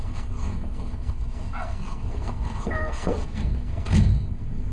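Six-week-old Cavalier King Charles spaniel puppies giving two short squeaky whines about a second apart, the first falling in pitch, with a knock near the end.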